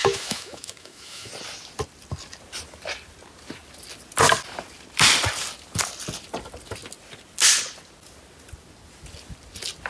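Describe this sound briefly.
Dry sticks and branches snapping as they are broken, about ten sharp cracks at irregular intervals with quiet gaps between.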